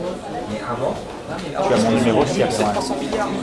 Paris, France - Paris restaurant
Into a Paris restaurant, hubbub of the clients and two people talking about the actual french political problems.